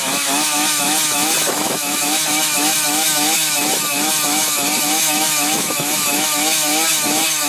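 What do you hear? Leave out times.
A small engine running steadily with a wavering pitch.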